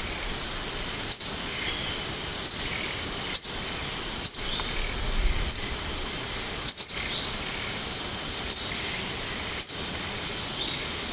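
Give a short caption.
Birds chirping.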